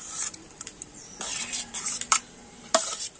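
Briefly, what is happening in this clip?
A steel spoon scrapes and clinks against a stainless-steel bowl as fried vegetables are spooned out into a steel tiffin box. The strokes come irregularly, a dozen or so sharp clinks and scrapes, some ringing briefly.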